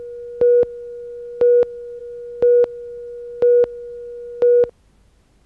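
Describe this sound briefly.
Countdown leader tone.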